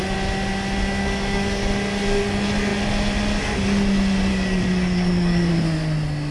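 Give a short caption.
Triumph Street Triple 675R's 675 cc inline three-cylinder engine running under way. Its pitch climbs slowly with a few short breaks.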